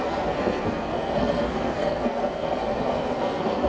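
Nagasaki Electric Tramway streetcar running along street track, heard from inside the car: a steady running noise of wheels on rail.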